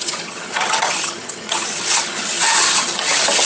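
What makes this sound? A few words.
magazine page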